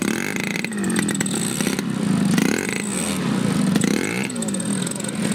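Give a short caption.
Engine of a large-scale radio-controlled Fokker D.VII model biplane running on the ground, revving up and down several times.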